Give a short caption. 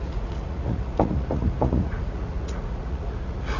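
Sharp clicks and a cluster of knocks as a sailboat rudder, jammed in its tube, is wrenched and shifted by hand, over a steady low hum.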